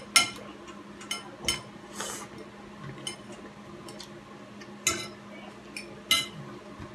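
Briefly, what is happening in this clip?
Child's plastic training chopsticks clicking and tapping against a plate while picking up noodles, in scattered, irregular sharp clicks.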